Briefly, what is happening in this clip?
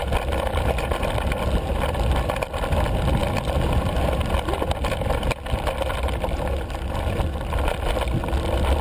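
Handlebar-camera ride noise from a Yeti ASR5 mountain bike descending a rough dirt trail.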